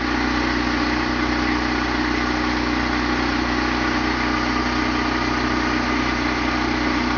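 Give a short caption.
Drum chicken plucker running with a portable generator beside it.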